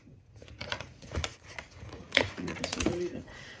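A page of a spiral-bound paper planner being turned over, with a run of light clicks and taps of paper and pen, the sharpest tap about two and a half seconds in.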